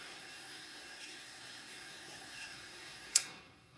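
Inkjet coding printer's conveyor belt running with a steady mechanical hum and whine while a sheet is carried under the print heads. A sharp click about three and a half seconds in, after which the hum stops.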